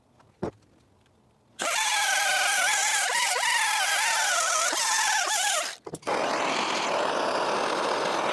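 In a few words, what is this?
spray can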